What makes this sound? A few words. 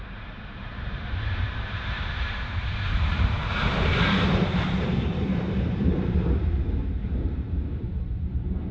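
jet engine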